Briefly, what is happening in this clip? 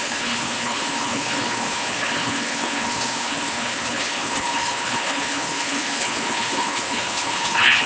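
Reverse-osmosis plant running: a steady machine hum from its pumps over a constant hiss of water flowing through the pipework.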